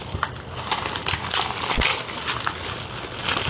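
Clear plastic shrink wrap being torn and peeled off a Blu-ray case, crinkling in irregular crackles, with one sharp, louder snap about one and a half seconds in.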